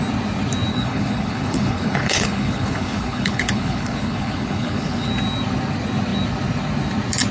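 A few sharp clicks and small clinks of small hardware and a 3D-printed plastic part being handled at a stepper motor mount, the loudest about two seconds in and again near the end, over a steady low hum.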